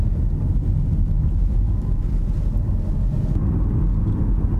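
Steady low rumble of a car driving, with road and engine noise heard from inside the cabin.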